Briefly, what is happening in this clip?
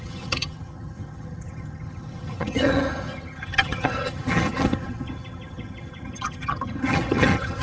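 Beekeeping gear being handled at the hive: irregular knocks, clunks and rustling.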